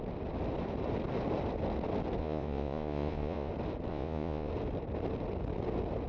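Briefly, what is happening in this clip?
Wind rushing over the microphone of a moving Aprilia Sportcity Cube 250 scooter, a dense, steady rumble with the scooter's engine and road noise blended in underneath.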